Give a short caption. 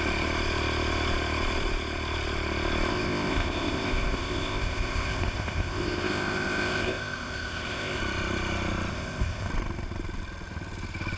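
Dirt bike engine running under throttle while riding a dirt trail.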